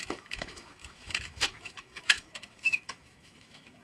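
Irregular light metallic clicks and taps from a metal tile trim strip as it is bent and pressed by hand around a curved pool edge. The loudest click comes a little past halfway.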